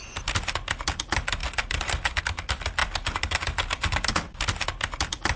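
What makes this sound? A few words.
tapping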